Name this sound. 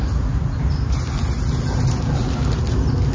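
animal call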